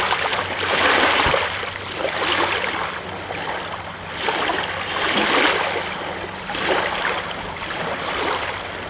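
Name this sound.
lake waves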